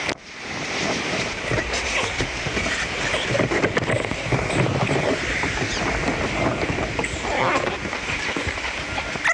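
Uneven rattling clatter of an inflatable catamaran being moved over wooden deck planks, full of small knocks.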